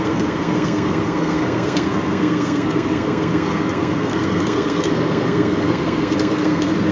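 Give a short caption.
Sweet potato slices frying in a wok of hot oil: a steady sizzle over a steady low hum, with a few faint clicks.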